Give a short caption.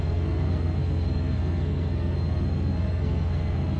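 Steady drone of a single-engine piston light aircraft's engine and propeller at cruise power, heard from inside the cabin, with a thin steady high-pitched whine above it.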